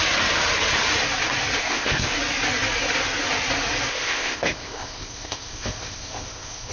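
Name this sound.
flowing water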